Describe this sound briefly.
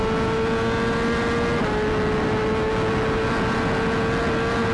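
Inline-four sportbike engine running at high revs at highway speed, its note climbing and falling with the throttle and jumping up in pitch several times, over heavy wind and road rush.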